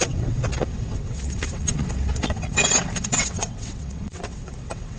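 Socket wrench working the bolts of a scooter's CVT (kick) cover: a run of irregular metallic clicks and clinks, with a brighter cluster about three seconds in.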